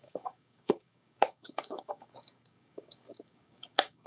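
A gold-filled chain and cameo locket pendant handled by fingers: a scatter of faint, irregular small clicks and ticks.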